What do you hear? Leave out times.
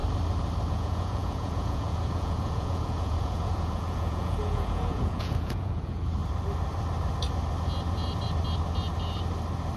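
Diesel engine of a crawler-tracked railway sleeper-laying machine running steadily with a low hum.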